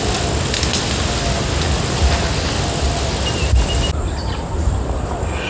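Outdoor ambience: insects droning steadily at a high pitch over low wind rumble, with a few clicks and a short thump a little before the four-second mark. About four seconds in the sound changes abruptly to quieter open-field ambience with a few faint bird chirps.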